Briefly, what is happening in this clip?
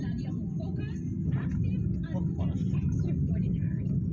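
Steady low rumble of a car driving in traffic, heard from inside its cabin: engine and tyre noise at an even level.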